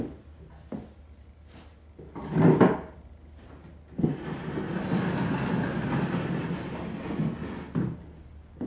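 A person moving about and handling objects: a few knocks and thuds, then a steady rustling, scraping noise for about four seconds, then two more knocks.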